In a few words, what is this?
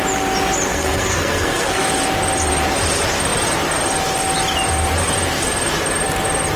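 level crossing bell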